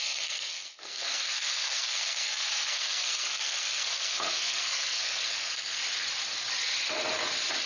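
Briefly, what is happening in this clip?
Chicken pieces and chopped garlic sizzling steadily in hot oil in a non-stick wok as they are stirred with a wooden spatula, with a few short scrapes of the spatula against the pan.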